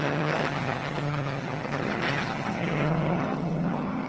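Rally car engine under hard driving on a gravel stage. Its note drops about half a second in, holds, dips again about two and a half seconds in, then climbs as the car accelerates, over a hiss of tyres on gravel.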